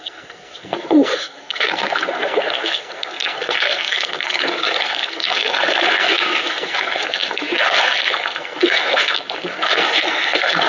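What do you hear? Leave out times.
Paddle strokes from a solo canoe.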